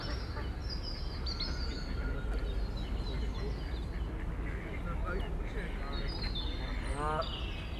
Borbeck - Mitte, Essen, Deutschland - essen, schloß borbeck, lake with ducks
Im Schloßpark Borbeck an einem Ententeich.
In the Park of Schloß Borbeck at a lake with ducks.
Projekt - Stadtklang//: Hörorte - topographic field recordings and social ambiences
Essen, Germany, 18 April